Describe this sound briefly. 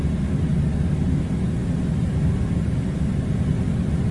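Air conditioner running: a steady low rumbling whir with a faint hiss above it, unchanging throughout.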